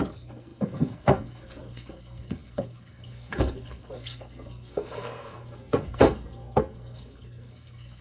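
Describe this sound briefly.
Scattered knocks and clatter of kitchen things being handled as an egg carton is taken out of the refrigerator and set on the counter, over a steady low hum.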